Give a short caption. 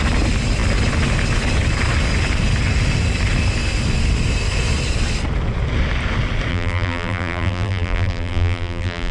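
Wind buffeting the camera microphone and mountain bike tyres rolling over loose gravel during a descent, a continuous rushing rumble.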